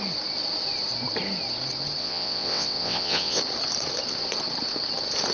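Steady high-pitched drone of insects, with a few soft snaps and rustles of footsteps in dry grass.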